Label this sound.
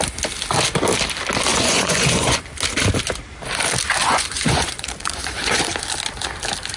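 rustling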